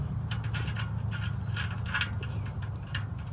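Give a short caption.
Light clicking as an exhaust gas temperature sensor is threaded back in by hand.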